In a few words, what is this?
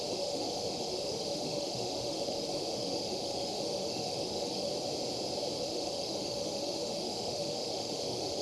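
loudspeaker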